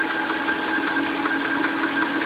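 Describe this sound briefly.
DC motor driving a two-stage gear train with a damaged gear tooth, running steadily under light dynamometer load: an even machine hum with two steady tones.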